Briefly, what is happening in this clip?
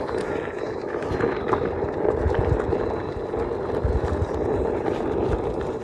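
Steady whirring hum of a Hover Air A1 Pro camera drone's propellers, over uneven low rumble.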